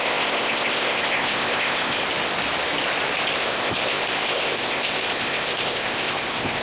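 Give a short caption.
Steady rain falling.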